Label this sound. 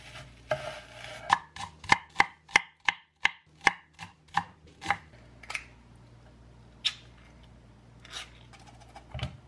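knife chopping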